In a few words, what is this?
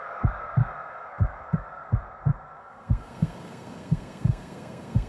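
heartbeat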